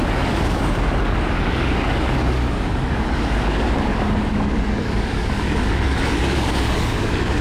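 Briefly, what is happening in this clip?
Wind rushing over the microphone and tyres hissing on wet asphalt from an electric scooter ridden in the rain.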